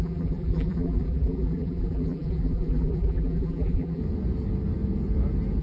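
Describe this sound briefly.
Jet airliner cabin noise during taxiing after landing: the engine running at low power heard from a seat over the wing, a steady low rumble.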